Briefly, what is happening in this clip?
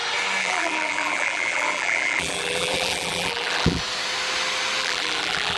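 Electric angle grinder with a thin cut-off disc cutting through chainsaw bar steel, a dense grinding noise over the motor's whine.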